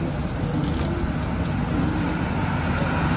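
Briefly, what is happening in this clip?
Street traffic heard from an upstairs window: a vehicle's engine and tyre noise.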